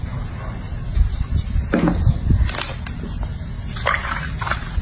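Soapy bathwater sloshing and splashing in a bathroom sink as hands wash a baby monkey, with a few short splashes about two seconds in and a cluster near the end.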